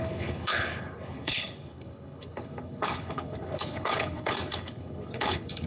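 Sharp metallic clinks and knocks from a socket wrench and other hand tools being handled, about eight of them, irregularly spaced.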